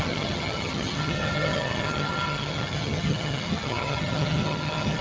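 Vibration stress relief exciter, an electric motor with eccentric weights clamped to a heavy steel ring, running steadily and shaking the workpiece during treatment. It makes a steady mechanical rumble with a few thin whining tones over it and irregular low knocks.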